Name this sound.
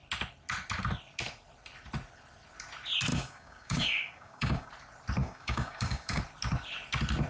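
computer keyboard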